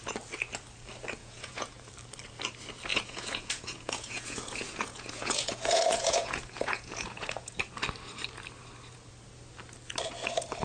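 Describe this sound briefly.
Close-miked chewing of a bite of a fried spicy chicken sandwich: wet mouth sounds with irregular crunches.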